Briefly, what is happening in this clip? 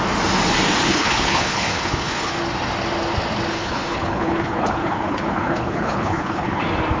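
A car drives up and comes to a stop close by.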